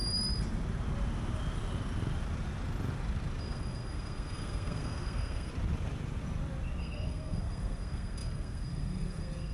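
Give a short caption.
Busy street ambience.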